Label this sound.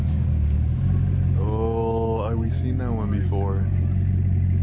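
car engine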